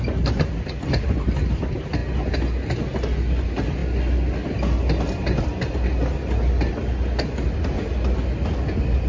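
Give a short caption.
A train rolling past close by: a heavy low rumble of railcars with repeated sharp clicks of wheels on the track.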